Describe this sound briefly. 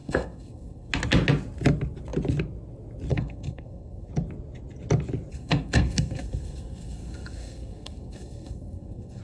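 Small metal and plastic clicks and knocks as a metal cord grip connector and its nut are handled and fitted into a circular saw's plastic handle.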